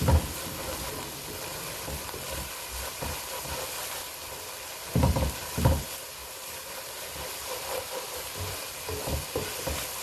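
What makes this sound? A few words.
frying food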